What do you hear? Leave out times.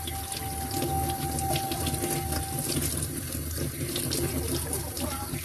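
Kitchen tap running into a stainless steel sink while a toothbrush scrubs the shell of a string-tied Chinese mitten crab, with small scratchy clicks from the brushing over the steady flow of water.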